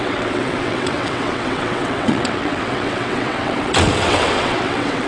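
2012 Mercedes-Benz E350's V6 engine idling steadily with the hood open, then a single loud slam about four seconds in as the hood is shut.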